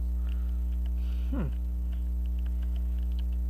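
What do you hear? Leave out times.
Loud, steady electrical mains hum with many even overtones, picked up by an AC-powered camcorder and salvaged microphone that lack a proper ground. Faint clicks from handling the brass clock movement sit under it.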